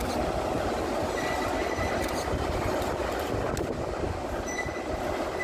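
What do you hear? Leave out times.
A train running along the track.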